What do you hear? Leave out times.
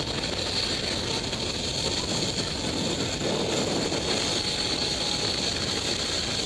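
Zip-line trolley pulleys running along a steel cable.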